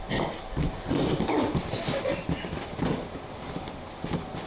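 A hand rummaging in a cardboard box, with scattered knocks and rustles, and a short voice sound about a second in.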